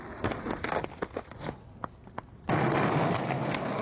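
Skateboard being ridden: a run of sharp clacks of the board's tail and wheels striking the pavement, then the rolling rush of its wheels over pavement from a little past halfway.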